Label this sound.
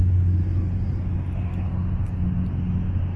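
mechanical hum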